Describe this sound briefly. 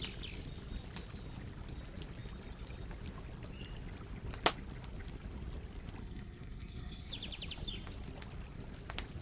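Large bonfire burning.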